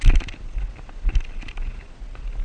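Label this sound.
footsteps in brush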